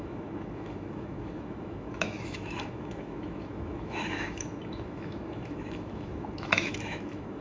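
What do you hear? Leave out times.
Close-up eating sounds: soft chewing and mouth sounds, with a few short clinks and scrapes of a metal spoon on a ceramic plate, over a steady low hum.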